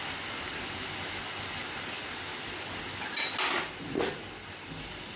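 Brinjal and potato gravy sizzling steadily in a frying pan. About three and a half seconds in come a few sharp knocks of a utensil against the pan.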